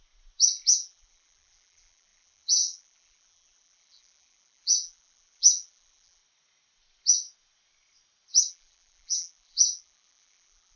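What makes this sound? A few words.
bird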